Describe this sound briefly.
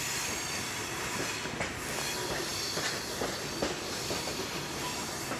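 Passenger train rolling through a canyon, heard from an open car: a steady rumble and rattle of the wheels on the rails with occasional clacks and a thin wheel squeal.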